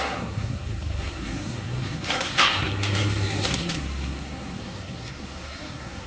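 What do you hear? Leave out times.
A pressurised spray hissing loudly and steadily at the open clutch of a motorcycle engine.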